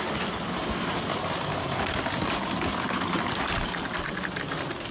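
A vehicle engine running steadily, heard as a low hum, with a couple of short knocks partway through.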